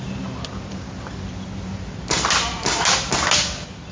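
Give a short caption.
Bob Long Insight paintball marker with the Reflex spool engine firing on semi-auto.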